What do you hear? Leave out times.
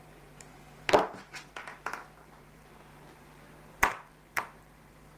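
Sharp clicks and taps of a hobby knife blade working on a small hard-plastic model kit part over a cutting mat, as leftover gate nubs are trimmed off. There are a few separate clicks.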